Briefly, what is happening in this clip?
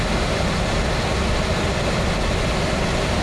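Steady rushing noise inside a Boeing 737-800 cockpit on approach, made by airflow over the nose and the running engines.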